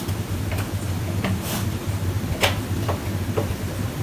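Chalk on a chalkboard, with a set square held against the board: a handful of short, irregularly spaced ticks and scratches as hatching lines are drawn. The sharpest tick comes about two and a half seconds in.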